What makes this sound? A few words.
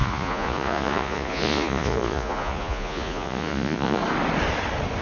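skis on snow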